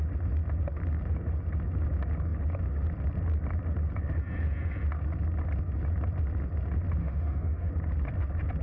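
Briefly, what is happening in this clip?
Wind buffeting the microphone of a bicycle-mounted GoPro camera while riding, a loud steady low rumble mixed with tyre noise on asphalt.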